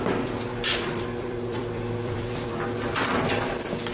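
Handmade fiberglass car door being swung open on its hinges: a sharp click about a quarter second in, a softer knock near one second, and a brief scraping rustle around three seconds, over a steady machine hum.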